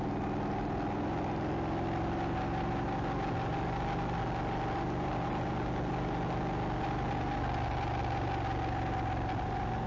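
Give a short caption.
Motorcycle engine running at speed, with steady wind rush.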